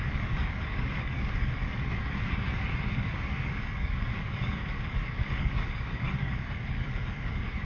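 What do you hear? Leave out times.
Wind rumbling and buffeting over a motorcycle-mounted camera at road speed, with a Honda CBR250R's single-cylinder engine running steadily beneath it.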